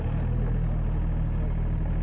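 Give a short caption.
Sany SY35 mini excavator's diesel engine running steadily, with a strong, even low hum.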